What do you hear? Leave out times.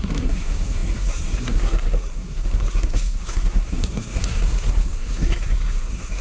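Wind buffeting the microphone of a camera riding on a mountain bike at speed down a rocky dirt trail, a heavy low rumble. Over it, the tyres run over dirt and loose stones and the bike rattles in many short sharp clicks.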